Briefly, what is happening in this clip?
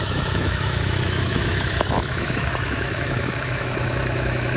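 Triumph Street Triple 765 RS's 765 cc inline-three engine idling steadily, with a few light knocks.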